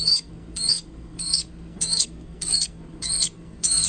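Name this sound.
squirrel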